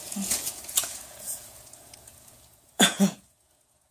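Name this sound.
bubble wrap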